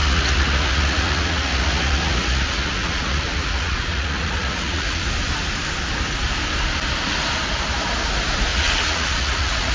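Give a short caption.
Wind buffeting the microphone as a steady low rumble, over an even hiss of rain and wet outdoor ambience.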